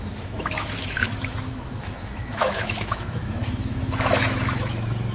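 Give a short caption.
Water splashing as a person wades step by step through shallow muddy water.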